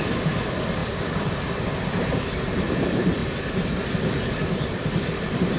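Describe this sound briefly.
Steady running noise of a moving passenger train heard from inside the coach: a continuous rumble of the wheels on the track.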